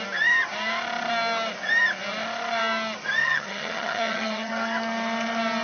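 Humboldt penguins braying in chorus, the ecstatic display call: loud, repeated brays, with a rising-and-falling note about every second and a half over a long steady held tone.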